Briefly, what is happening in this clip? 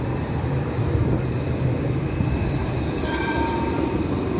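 Tram running on its rails: a steady low rumble.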